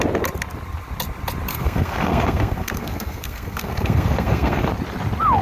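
Blizzard wind buffeting the microphone as a steady low noise, with sharp clicks and taps scattered through and a short falling squeak near the end.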